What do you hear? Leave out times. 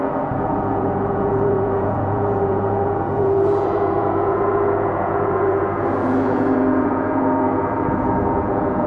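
A triple gong bath: three large gongs, including a Paiste gong and a Mars planet gong, struck softly and repeatedly with a fleecy beater, so their tones blend into one continuous, swelling wash.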